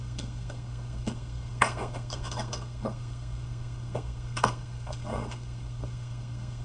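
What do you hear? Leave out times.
Steel nuts and washers clicking and clinking against steel threaded rod as they are run on and snugged up by hand, in scattered irregular clicks with a couple of sharper ones, over a steady low hum.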